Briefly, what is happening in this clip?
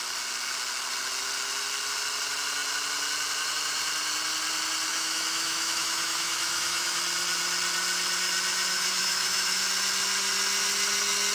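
Small Tesla turbine (bladeless disc turbine) kit spinning up: a whine of several tones rising steadily in pitch and growing louder, over a hiss, as the rotor accelerates toward tens of thousands of rpm.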